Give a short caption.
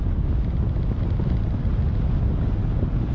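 Steady low rumble of wind buffeting the microphone and road noise from a car driving along.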